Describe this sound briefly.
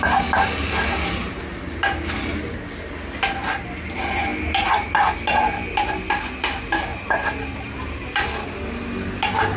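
Wooden spatula scraping and knocking against the inside of a non-stick saucepan as thick chocolate cream is scraped out. There are irregular sharp taps throughout.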